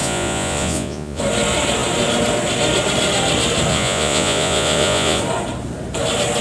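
Drive motors and gearing of a small wheeled robot running steadily as it rolls over a tiled floor, a continuous mechanical whirr that briefly drops away about half a second in and again near the end.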